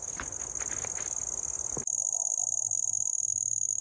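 Insects chirping in a steady, high, fast-pulsing trill. A single click sounds about half a second in. About halfway through, the background changes abruptly and the trill becomes louder.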